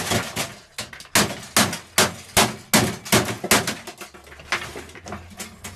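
A television being smashed: a rapid run of about a dozen hard clanging blows, two to three a second, thinning out after about four seconds.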